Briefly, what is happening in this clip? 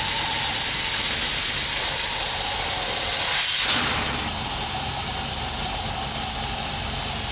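CNC gantry cutting torch cutting steel plate: a loud, steady gas-and-cut hiss.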